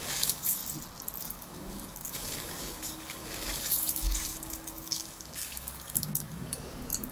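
Water being wrung out of tofu wrapped in a cotton cloth: drips and trickles falling onto a ceramic plate, with the wet cloth squishing and the glove rubbing as the hands squeeze. The crackly sounds come thickest in the first few seconds and then thin out.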